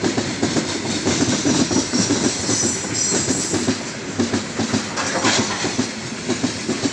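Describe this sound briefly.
Heavy loaded freight train of open gondola wagons rolling past at close range, a steady rumble with the fast, repeating clickety-clack of wheelsets over rail joints.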